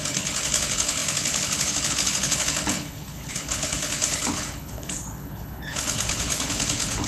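Jack industrial lockstitch sewing machine stitching a seam in several runs of a few seconds, with short pauses between them.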